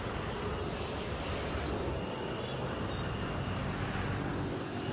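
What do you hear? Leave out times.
Busy road traffic, engines running.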